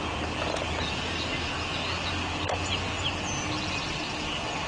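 Outdoor background of steady low hum and hiss with a few faint bird-like chirps, a couple of light clicks about a second in, and one sharp click near the middle that is the loudest sound.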